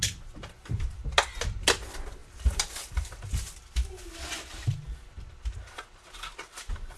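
Cardboard trading-card box being handled and opened on a table: a string of clicks, taps and low thuds, with some light rubbing.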